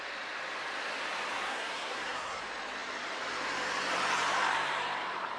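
Cars passing along a town street. Their tyre and engine noise swells twice, the louder pass about four and a half seconds in.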